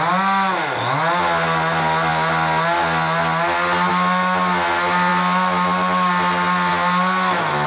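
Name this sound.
chainsaw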